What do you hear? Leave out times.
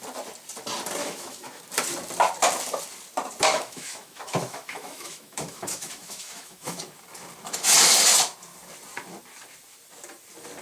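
Cardboard box and plastic wrapping being handled during unpacking.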